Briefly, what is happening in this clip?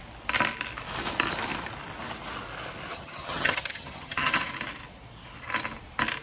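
Metal screws clinking and a zip-lock plastic bag crinkling as small hardware is picked through.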